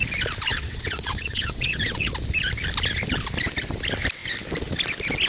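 Many small animals chirping at once: short, high calls overlapping thickly, with one sharp click about four seconds in.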